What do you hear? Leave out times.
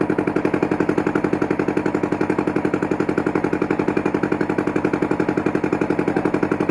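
A boat's engine running steadily under way, a continuous hum that holds the same pitch and level throughout.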